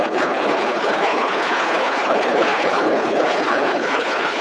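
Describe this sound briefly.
Steady rain falling during a thunderstorm: an even, unbroken hiss with no thunderclap.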